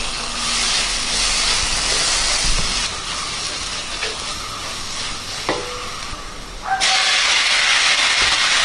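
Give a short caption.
Onion-and-spice masala sizzling in hot oil in a cast-iron kadai, stirred and scraped with a wooden spatula.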